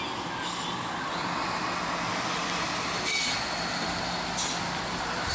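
Steady engine noise of construction machinery running, with a low hum throughout. A few short, sharp sounds break through, about halfway in and again near the end.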